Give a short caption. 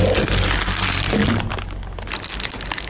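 Crinkling of the plastic packaging on new kitchen utensils (packaged cutlery, a silicone ladle and a silicone brush) as they are picked up and handled.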